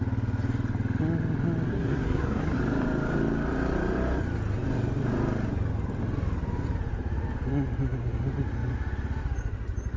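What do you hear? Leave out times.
Motorcycle engine running while the bike is ridden slowly along a street.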